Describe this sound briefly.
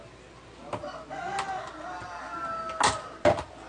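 Hard plastic clicks and knocks as a fan's rear grille is worked onto its motor housing by hand.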